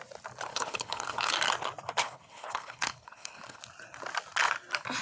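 Printed wrapper sheets crinkling and rustling as they are pulled off a Mini Brands plastic surprise ball, in irregular handling noises with a few sharp clicks.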